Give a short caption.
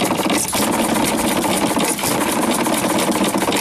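Homemade single-cylinder, air-cooled hit-and-miss engine converted from a Curtis air compressor, running with a fast, steady mechanical clatter.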